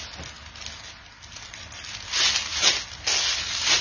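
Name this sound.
plastic bag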